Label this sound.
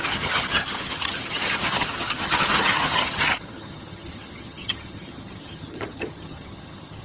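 plastic bag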